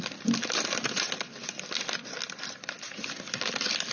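Dense, rapid crinkling and crackling of a plastic snack packet being handled close to the microphone.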